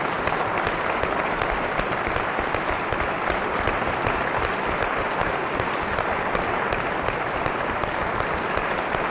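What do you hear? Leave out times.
Audience applauding: many hands clapping in a dense, steady sound that holds throughout.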